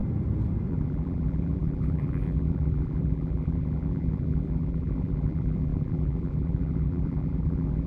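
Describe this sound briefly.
Steady low rumble of a Boeing 737-800 heard from inside the cabin.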